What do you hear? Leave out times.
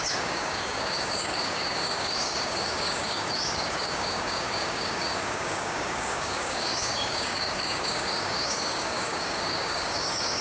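Field ambience.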